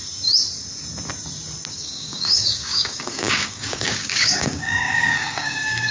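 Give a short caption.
Sharp snaps of a flat-band rubber slingshot being drawn and shot.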